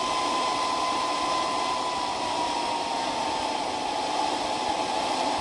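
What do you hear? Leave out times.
A computer whirring with a loud whine that the owner puts down to a hard drive fault.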